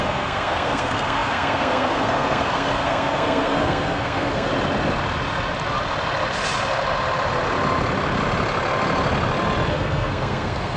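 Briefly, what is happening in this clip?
Freightliner M2 service truck's diesel engine running steadily at idle.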